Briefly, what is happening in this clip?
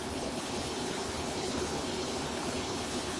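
Band saw running and cutting lengthwise through an ice core: a steady mechanical whir with a few held tones.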